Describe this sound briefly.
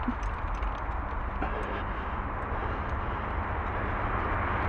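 Mountain bike riding a dirt forest trail, heard from a camera on the bike or rider: a steady rush of wind on the microphone and tyre rolling noise.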